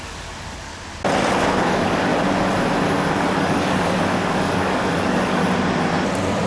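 JR Central HC85 hybrid railcar standing at the platform with its engine and underfloor equipment running, a steady hum over noise. It jumps suddenly louder about a second in, and a faint high whine runs through most of the rest.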